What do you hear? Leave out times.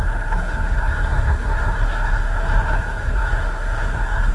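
Motorcycle engine running at steady revs while riding, under heavy wind rumble on the bike-mounted camera's microphone.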